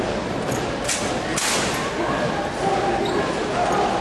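Crowd chatter in a large hall, with a couple of sharp thuds about one and a half seconds in from a drill rifle being caught and handled during a solo exhibition routine.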